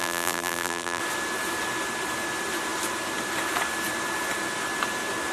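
A steady mechanical hum with a faint constant whine, with a metal tool scraping now and then at crusted grime on a rusty diesel engine casting.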